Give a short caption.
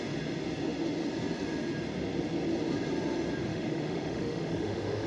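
Electric trains passing: a red double-deck regional train rolls by.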